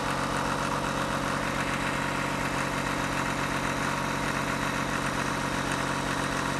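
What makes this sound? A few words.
tractor engine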